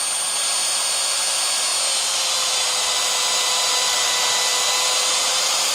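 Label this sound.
router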